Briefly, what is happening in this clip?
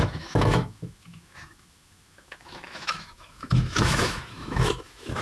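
Desk handling noise.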